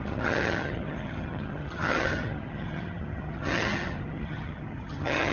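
A woman's sharp, forceful exhales, four of them about a second and a half apart, in time with the hip thrust of kettlebell swings.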